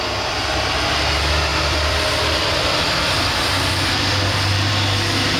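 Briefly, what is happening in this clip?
A large vehicle driving past on a wet street.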